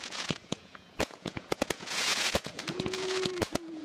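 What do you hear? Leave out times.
Aerial fireworks going off: a run of bursts with dense crackling throughout.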